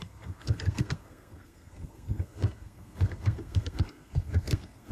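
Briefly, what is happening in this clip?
Typing on a computer keyboard.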